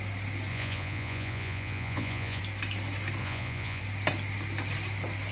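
Rice and chopped peppers sizzling in a stainless steel pot while a spoon stirs them, with small scrapes and taps of the spoon on the pot and one sharper tap about four seconds in. A steady low hum runs underneath.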